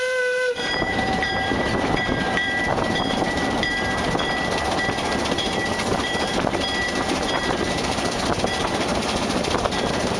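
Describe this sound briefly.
Narrow-gauge steam train running with a steady rumble and clatter of wheels on the rails.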